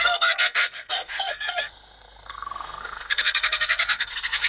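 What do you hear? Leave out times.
Superb lyrebird singing a rapid run of mimicked bird calls.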